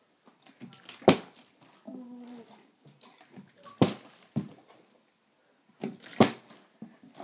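Partly filled plastic water bottle being flipped and landing on a carpeted floor with a sharp thud three times, about two and a half seconds apart, with lighter knocks of the bottle being handled in between.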